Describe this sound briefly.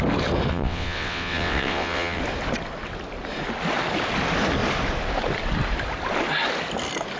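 Wind buffeting the microphone and choppy sea waves slapping and breaking against a jetski's hull.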